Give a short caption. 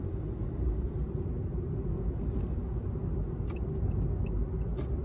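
Steady low road rumble of a car driving at expressway speed, heard from inside the cabin: tyre and engine noise.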